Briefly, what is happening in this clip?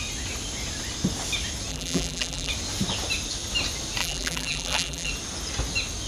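Outdoor wetland ambience.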